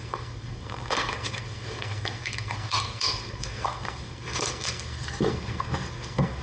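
Small cardboard product box (the Arduino Uno's) being handled and its end flap worked open by hand: a scattering of light clicks, taps and scrapes of card, irregularly spaced.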